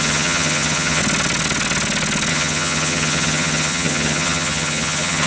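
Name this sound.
vehicle engine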